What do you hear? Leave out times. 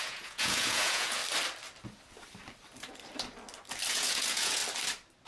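Large cardboard box being handled and turned over: crinkling, rustling and scraping in irregular bursts.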